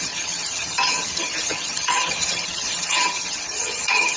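Metal spoon stirring a tomato mixture in an aluminium pressure-cooker pot, clinking on the pot four times, about once a second, each clink with a short ring, over a steady frying sizzle.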